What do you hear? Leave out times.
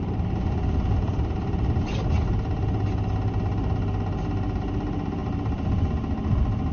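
Interior ride sound of a Nissan Diesel Space Runner RA city bus: the diesel engine running steadily under way, with a low drone and road noise.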